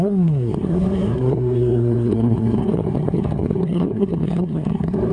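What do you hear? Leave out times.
Honda CBR600RR inline-four engine at a steady cruising pitch.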